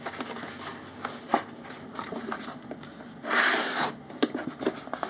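Sheets of stiff board handled and laid flat over a cloth-covered hardcover book: soft taps and knocks, with a louder sliding rasp of board on board about three seconds in.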